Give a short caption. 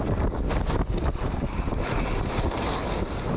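Wind rushing over an action camera's microphone and skis scraping and chattering over snow during a downhill ski run.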